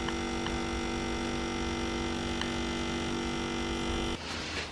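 Nespresso capsule coffee machine's pump buzzing steadily as coffee pours into the cup, then cutting off suddenly about four seconds in as the brew finishes.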